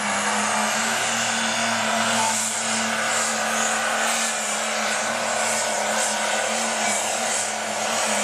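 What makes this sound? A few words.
tractor engine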